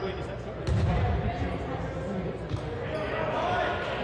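A ball smacking once onto a wooden gym floor about a second in, loud and echoing, over steady background chatter in a large gymnasium.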